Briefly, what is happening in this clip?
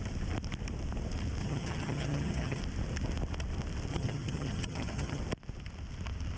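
Loud, steady rush of rain and riding wind over the microphone of a motorcycle on a wet road in heavy rain.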